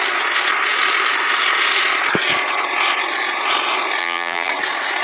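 Handheld gas torch burning with a steady hiss as its blue flame heats the crankcase's crank-bearing bore, warming it toward 250–280 degrees so the new crank bearing can be pressed in.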